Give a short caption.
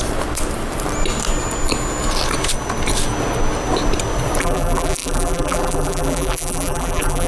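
Close-miked biting and chewing of a soft pink layered sandwich-bread slice, with many small sharp clicks from the mouth and food scattered throughout.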